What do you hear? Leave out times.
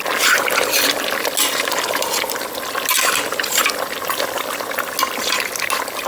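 Mutton pieces sizzling in a cooking pot, with a metal spoon scraping and clinking against the pot in short bouts as the meat is stirred.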